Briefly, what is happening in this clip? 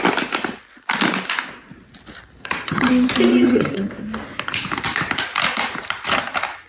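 Plastic dog-treat pouch crinkling as it is torn open and handled, in many short crackly bursts, with a few brief voiced notes in between.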